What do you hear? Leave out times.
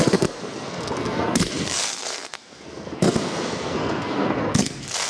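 Large aerial fireworks display bursting.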